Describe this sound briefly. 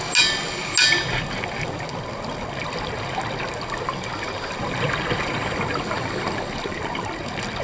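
Underwater sound picked up through a dive camera's housing: a faint steady hiss with the scuba divers' exhaust bubbles gurgling now and then, and a few sharp clicks.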